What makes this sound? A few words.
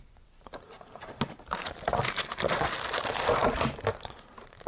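plastic bag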